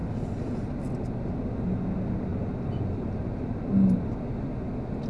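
Steady engine-and-fan hum inside a stopped car's cabin, with faint small sounds of eating noodles from a plastic bag and a short 'mm' from the eater about three and a half seconds in.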